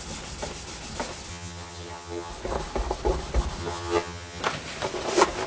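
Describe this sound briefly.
Cloth rag rubbing buffing compound into the lacquer finish on the wooden back of a hurdy gurdy, buffing a sanded dull spot back to a shine.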